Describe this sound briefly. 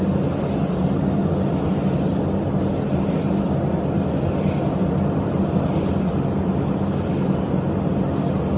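Steady drone of a paint spray booth's air handling while a gravity-feed spray gun sprays car paint: a low hum with an even hiss over it, running without a break.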